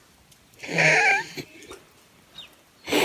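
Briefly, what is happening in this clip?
A dog close to the phone makes about three short vocal noises.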